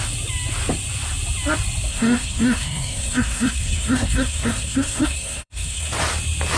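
Ducks quacking in many short repeated calls. About three-quarters of the way through the sound cuts, and a broom of dried leaves scrapes over a dirt path in quick scratchy strokes.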